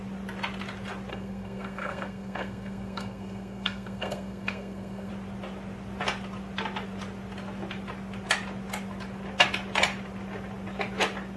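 Small plastic clicks and taps of rotary tool bits and accessories being handled and fitted into their plastic organiser trays and case. The clicks are sparse at first and come more often, and louder, in the second half.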